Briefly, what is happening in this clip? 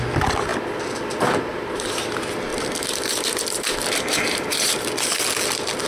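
Foil trading-card pack wrapper crinkling and tearing as a pack is opened by hand, with scattered small clicks and taps from the cards and cardboard being handled.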